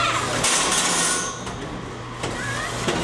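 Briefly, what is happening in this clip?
Beetleweight combat robots fighting in a plastic-walled arena: a spinning weapon and drive motors running.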